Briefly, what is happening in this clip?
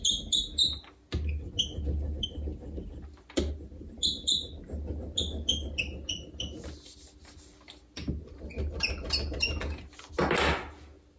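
Texture roller rolled in strokes over a clay slab on a work table, a rubbing rumble with rapid high squeaks during the first strokes.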